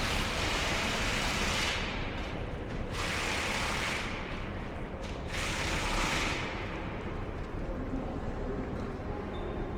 The Squaire, Frankfurt (Main) Flughafen - airport train station, hall ambience
place revisited
(Sony PCM D50, Primo EM172)